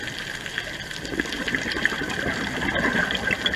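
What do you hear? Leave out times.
Scuba diver breathing underwater through a regulator.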